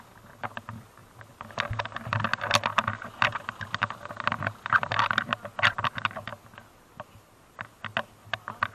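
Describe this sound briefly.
Handling noise close to a camera microphone: rapid clicks, rattles and fabric rustling.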